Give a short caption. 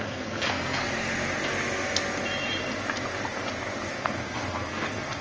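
Water boiling in a wok under a steaming cake pan, a steady bubbling rush, with a few light clicks as a plastic ladle touches the metal pan.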